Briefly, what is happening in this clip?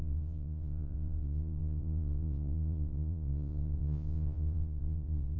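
A car driving along a narrow, bumpy road: a steady low rumble of engine and tyres, with a few faint knocks from the rough surface.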